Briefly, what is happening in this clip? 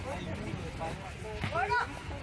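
Voices of soccer players shouting and calling across an open field, the words not clear. A few sharp thuds of the ball being kicked stand out.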